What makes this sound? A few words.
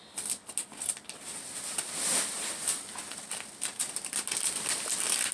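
packaging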